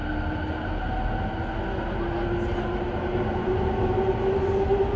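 Running sound inside a JR East E217 series motor car as it accelerates: the traction motors and inverter whine, the pitch climbing steadily, over a steady rail rumble that grows slightly louder.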